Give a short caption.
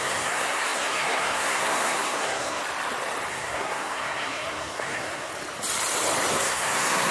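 Ocean surf.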